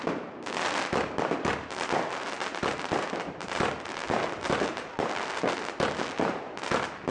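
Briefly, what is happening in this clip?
Lesli 'The Masai' firework going off: a dense, unbroken run of rapid pops and cracks.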